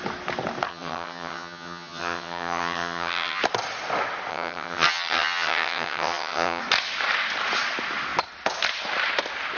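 Ice hockey skates scraping across rink ice, with about five sharp cracks of sticks and pucks striking.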